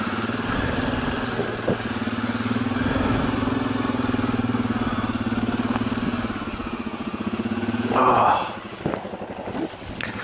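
Suzuki KingQuad 750 ATV's single-cylinder engine running steadily at low speed along a dirt trail, then settling to a quieter idle about eight and a half seconds in as it stops. A short burst of voice comes just before the engine drops.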